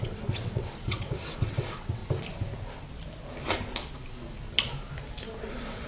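Close-up eating sounds of a person eating saucy chicken wings by hand: chewing and wet mouth smacks, with a scatter of short sharp clicks.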